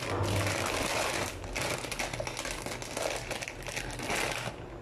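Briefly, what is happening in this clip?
Plastic salad bag crinkling and rustling as it is handled, and rocket leaves are shaken out of it into a glass bowl.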